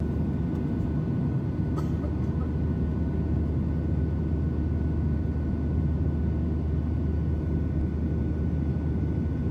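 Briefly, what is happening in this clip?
Steady low hum inside a parked jet airliner's cabin.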